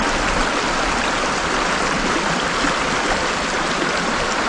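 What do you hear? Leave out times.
A small trout stream flowing, a steady even rush of running water.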